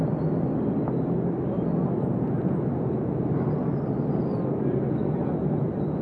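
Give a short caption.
Onboard audio of a NASCAR Craftsman Truck Series race truck's V8 engine running, its note rising and falling slowly as the truck is driven through the corners.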